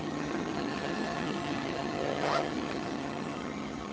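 Steady low background hum of room tone, with a brief soft rustle about two and a half seconds in.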